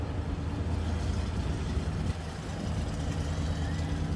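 The engine of a 1922 Cadillac open touring car, running with a steady low hum as the car rolls slowly past at parade pace.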